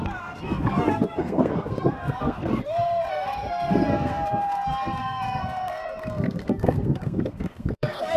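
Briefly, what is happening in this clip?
Several people shouting and talking over one another outdoors.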